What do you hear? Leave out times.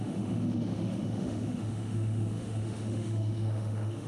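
A distant airliner taking off: a steady low rumble that holds level throughout.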